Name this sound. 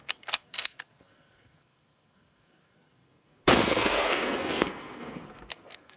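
rifle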